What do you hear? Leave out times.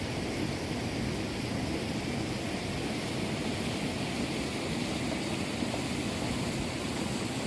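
Steady rushing roar of a mountain stream and waterfall, loud and even with no breaks.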